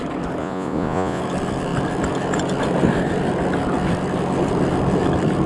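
Boat motor running with a steady low hum that grows gradually louder, over water and wind noise.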